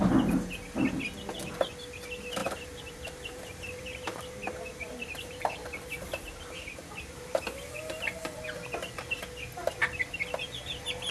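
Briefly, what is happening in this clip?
A flock of young chickens peeping constantly in short high calls while they feed, with many sharp taps of beaks pecking at the feeder trough.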